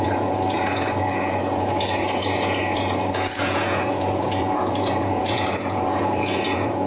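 Oil sizzling steadily around squash slices frying in a pan, with a few clicks of a metal skimmer against the pan, over a steady low hum.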